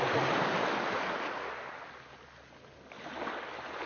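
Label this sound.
sea waves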